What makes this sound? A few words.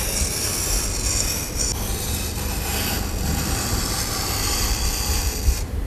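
pen on paper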